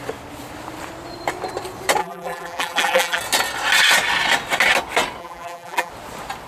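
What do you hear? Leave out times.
Irregular sharp clicks, knocks and clatters of hard objects, in clusters with short pauses.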